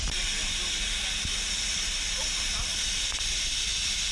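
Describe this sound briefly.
Railway engines standing at a station.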